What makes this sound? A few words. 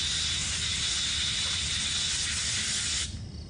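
hiss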